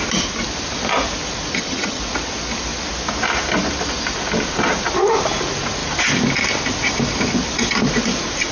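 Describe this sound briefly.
Irregular light clicks and taps of small steel parts being handled.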